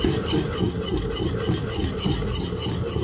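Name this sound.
whisk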